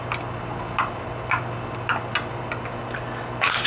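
Light clicks and taps of a thin aluminium soda-can diaphragm disc being test-fitted inside a PVC horn body: a few scattered ticks, then a louder cluster of sharp clicks near the end, with a low steady hum underneath.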